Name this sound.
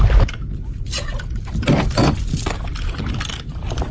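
wind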